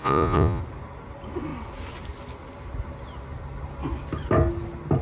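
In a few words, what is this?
axle shaft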